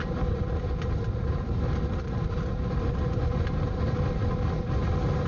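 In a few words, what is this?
wind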